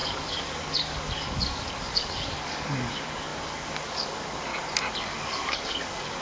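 A swarm of Japanese honeybees giving a low, steady hum as it crawls into a bait hive through the entrance, with small birds chirping repeatedly in the background.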